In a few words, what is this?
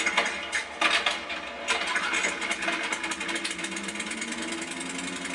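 lawnmower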